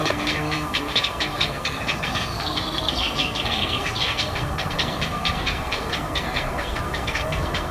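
Grey heron chicks in the nest begging with a rapid clattering chatter of ticks, about five or six a second. About two and a half seconds in comes one longer call that falls in pitch.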